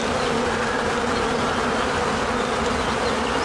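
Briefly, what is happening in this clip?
Honey bees humming at a hive entrance: a faint, steady drone of many wings.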